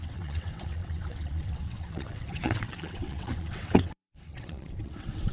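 Steady low rumble of a fishing boat on the water with wind on the microphone and a few faint clicks. The sound drops out completely for a moment about four seconds in.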